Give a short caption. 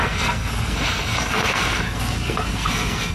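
Fabric rustling and a few light knocks as a drawstring backpack is slung over the shoulder and handled, over a steady low room hum.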